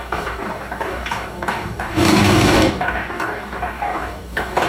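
Lid rattling and clicking in quick succession on a pan of soup boiling hard on a gas burner, with a louder rush of noise lasting under a second about two seconds in.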